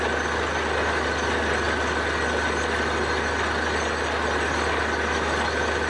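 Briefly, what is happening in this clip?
Truck-mounted borewell drilling rig running steadily, its engine and compressor unit making a loud, unchanging drone while drilling goes on and muddy water flows from the borehole.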